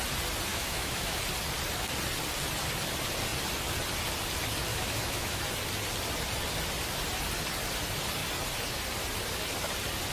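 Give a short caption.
Steady rain sound: an even, unbroken hiss with no breaks or swells.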